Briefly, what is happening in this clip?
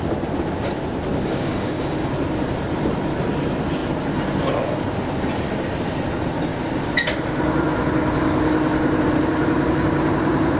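Mercedes Actros lorry's diesel engine running with road and cab noise, heard from inside the cab while driving.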